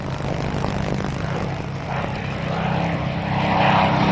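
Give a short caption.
Spitfire's Rolls-Royce Merlin V12 engine and propeller on a low, fast pass.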